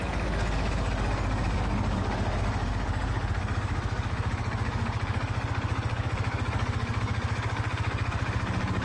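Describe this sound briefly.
Honda CB125R's 125 cc single-cylinder four-stroke engine idling steadily.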